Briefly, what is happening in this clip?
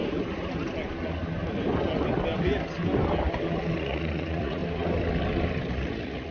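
Steady, even engine hum, with people talking in the background.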